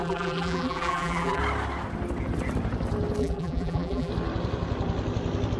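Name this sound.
police siren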